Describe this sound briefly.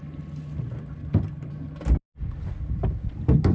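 Crab pot rope being hauled in hand over hand at the bow of an aluminium boat: irregular knocks and clunks against the hull.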